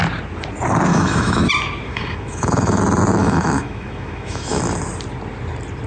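Maltese puppy growling in play while tugging a plush toy, in three growls, the longest about two and a half seconds in. A brief high squeak sounds about one and a half seconds in.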